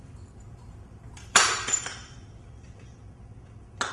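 A handmade clay ceramic cup is smashed. There is one sharp crash about one and a half seconds in, with pieces clinking briefly after it, then a second crash at the very end.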